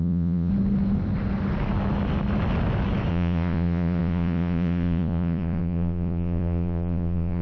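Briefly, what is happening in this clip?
Electric motor and propeller of an FMS 1300mm PA-18 Super Cub RC plane humming steadily under loud wind rush on the onboard camera's microphone.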